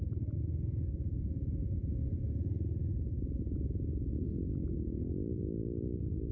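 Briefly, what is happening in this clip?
Motorcycle engine running at low revs while riding a rough dirt trail, with clatter and knocks from the bike jolting over the ground.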